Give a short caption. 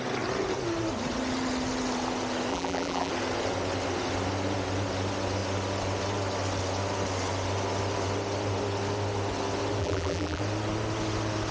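Twin Leopard 4074 2200kv brushless motors of an electric RC catamaran running at speed. Their whine shifts in pitch with the throttle over a constant hiss of spray and rushing water, heard from on board the boat.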